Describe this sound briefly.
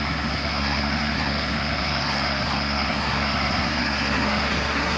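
Diesel engines of farm tractors running as they drive past one after another.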